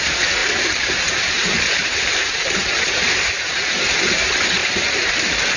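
Steady rain falling on a nylon tarp shelter and the surrounding forest, an even hiss with no change in level.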